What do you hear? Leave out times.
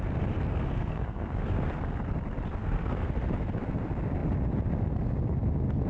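Wind buffeting the microphone of a camera mounted on a small boat, a loud low rumble, with water splashing at the hull as a hooked bluefin tuna thrashes alongside.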